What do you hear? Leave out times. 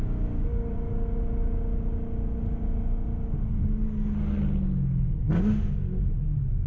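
2011 BMW E92 M3's 4.0-litre V8 running through a loud aftermarket GTHAUS Meisterschaft exhaust, revs rising and falling under way.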